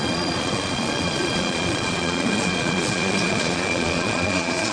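Athens Metro second-generation train pulling out of a station, heard from inside the carriage: several steady high tones from the electric drive over the rumble of the wheels, growing louder as the train gathers speed.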